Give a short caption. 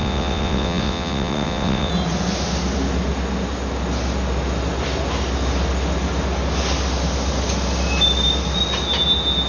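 Long Island Rail Road diesel train at close range, its engine giving a strong steady low rumble.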